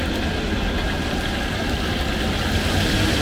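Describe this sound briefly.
Roadside street noise: a steady rumble of traffic.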